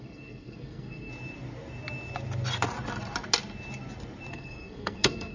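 Sharp clicks and taps of a plastic keypad mobile phone being handled, over a steady low background hum.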